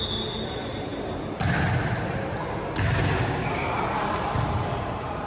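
A referee's whistle blows one steady blast of about a second and a half to start the rally. Then a volleyball is struck hard twice, about a second and a half apart, each smack echoing in the hall.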